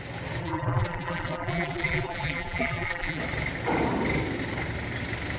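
Engine of a mobile crane running steadily at idle while it holds a load, with a single short knock about three and a half seconds in.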